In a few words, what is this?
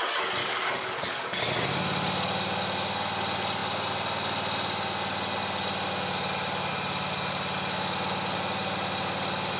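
mower engine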